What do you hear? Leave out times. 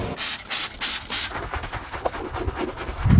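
Rubbing and scrubbing noises over a hissing background.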